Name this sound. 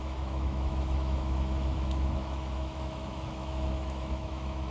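skid steer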